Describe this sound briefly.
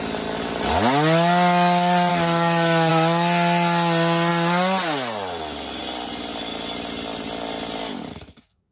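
Stihl two-stroke chainsaw cutting through a dry driftwood log, held at full throttle in three long bursts. Between the bursts the engine falls back.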